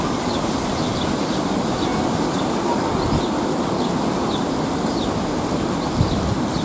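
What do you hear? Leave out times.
Class 66 diesel-electric locomotive, with its two-stroke V12 engine, running in the distance as it approaches with a freight train: a steady low rumble. Birds chirp over it throughout.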